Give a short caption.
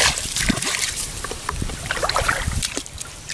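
Shallow water splashing and sloshing as a person wades and gropes through a grassy channel, in irregular splashes and clicks over a low rumble.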